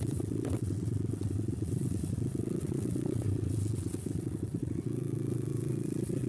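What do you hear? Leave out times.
Dirt bike engine running loud as it is ridden along a narrow grassy trail, the engine note stepping up and down several times with the throttle.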